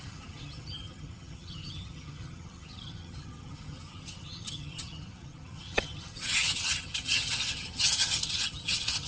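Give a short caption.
A hand crushing and rubbing roasted dried chilies with chopped onion and salt in a small terracotta bowl.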